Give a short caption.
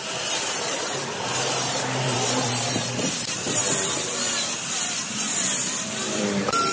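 Angle grinder with a sanding disc sanding a wooden stump tabletop, a rough, uneven rasp.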